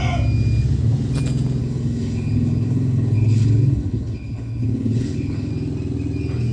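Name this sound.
rooster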